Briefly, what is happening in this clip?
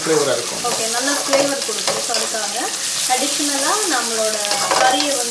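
Onions, green chillies, curry leaves and dried red chillies sizzling in hot oil in a metal kadai while being stirred and tossed.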